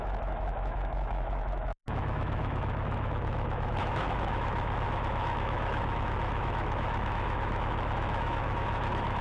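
The engine of an International W450 diesel tractor running steadily and loud, its firing pulses even. About two seconds in the sound breaks off for an instant and changes to a second recording of the engine, and from about four seconds a steady high whine runs along with it.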